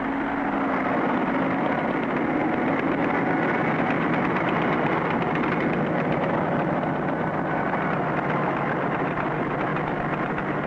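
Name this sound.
tractor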